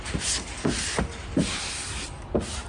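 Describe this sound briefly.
Hand squeegee sweeping across matte air-release vinyl wrap film to press it down onto a truck hood.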